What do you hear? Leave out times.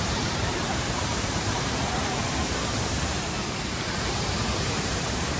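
Steady rushing outdoor ambience, heaviest in the low end, with no single sound standing out.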